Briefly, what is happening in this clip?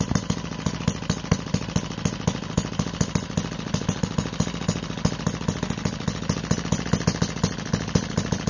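Upshur miniature single-cylinder vertical four-stroke petrol engine running on its own, firing in a regular beat of sharp pops.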